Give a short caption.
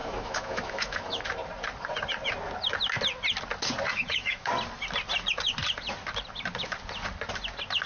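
A flock of half-grown chickens cheeping and clucking, with many short high calls overlapping one another. Scattered sharp clicks and taps sound among the calls.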